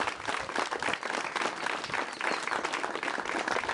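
An audience applauding: many hands clapping together in a steady, dense patter.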